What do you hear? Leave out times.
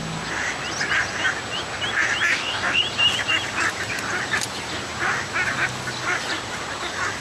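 A feeding flock of mallards calling.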